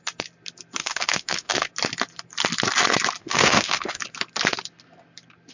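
Foil trading-card pack being torn open and crinkled by hand: a run of sharp crinkles and crackles, thickest between about one and five seconds in, then a few last faint ticks.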